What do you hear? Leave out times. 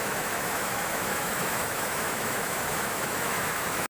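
White water of a waterfall cascading over boulders.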